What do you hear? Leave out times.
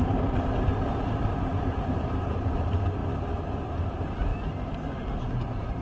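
Jet airliner's engine hum and rumble heard inside the cabin as the plane rolls slowly on the ground, the steady noise gradually fading as it slows.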